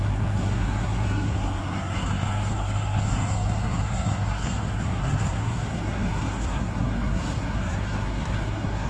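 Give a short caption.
Sitcharoen tracked rice combine harvester running steadily as it cuts and threshes through standing rice: a steady low engine drone with a thin high whine over it that wavers slightly in pitch.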